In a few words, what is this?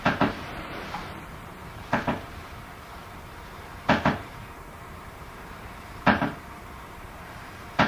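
knocking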